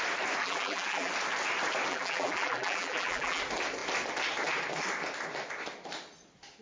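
Audience applauding, a steady clatter of many hands that dies away toward the end.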